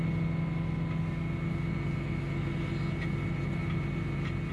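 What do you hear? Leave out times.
Edmiston hydraulic sawmill running steadily: a constant engine-driven drone from the mill and its circular saw, with no break or surge as the log carriage works.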